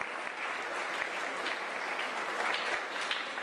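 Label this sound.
applause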